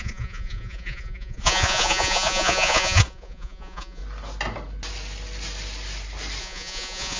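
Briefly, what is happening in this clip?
Rinse water poured off red lentils from an enamel bowl into a stainless steel sink.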